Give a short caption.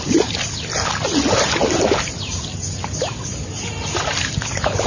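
Hands and a thrashing catfish splashing and sloshing in shallow muddy water, a run of small irregular splashes as the fish is grabbed by hand.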